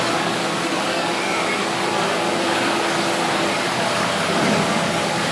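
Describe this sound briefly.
Steady, even hiss with a faint low hum: the background noise of a large indoor arena.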